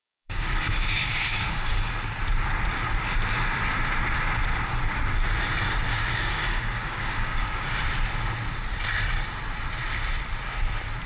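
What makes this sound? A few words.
skis on snow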